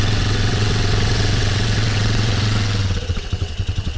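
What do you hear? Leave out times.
An engine idling with a rapid low throb.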